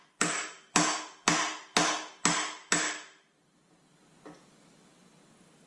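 Seven sharp metallic hammer blows on a hand impact driver, about two a second, each ringing briefly, stopping about two and a half seconds in. The driver is working on a seized manual tilt-release screw in an Evinrude E-Tec outboard's tilt/trim pump.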